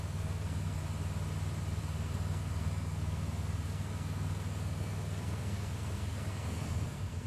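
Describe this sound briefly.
Caterpillar 3208 V8 turbodiesel of a 1987 Ford C8000 fire engine running under way, heard from inside the cab as a steady low drone.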